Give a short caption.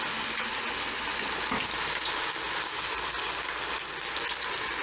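Battered fish pieces deep-frying in hot oil in an aluminium pot, a steady loud sizzle throughout, with a few faint sharp clicks. The cook takes this sizzle as the sign the fish will turn out well.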